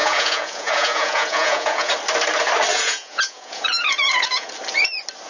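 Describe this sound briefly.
Dough pieces sizzling as they deep-fry in hot oil in a wok, with a spatula stirring and scraping through them.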